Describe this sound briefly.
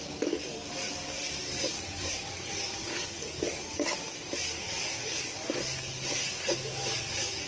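A metal spatula stirs and scrapes around a large aluminium pot with a few sharp knocks against the metal.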